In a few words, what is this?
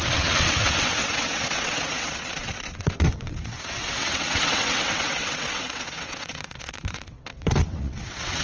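fan cake firework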